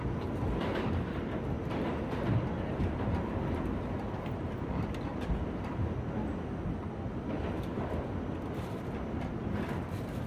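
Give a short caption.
New York City subway train heard from inside the car, running steadily on the express run between stations: a constant rumble of wheels on rail.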